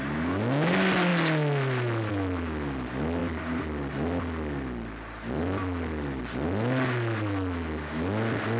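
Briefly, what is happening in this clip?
VW Polo 9N's 1.4-litre four-cylinder petrol engine running through an aftermarket twin-tip silencer.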